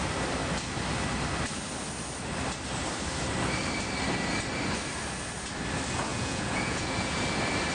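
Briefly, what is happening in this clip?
Sawmill edger infeed running: the board transfer deck and overhead feed rolls moving boards, a steady mechanical rumble and clatter.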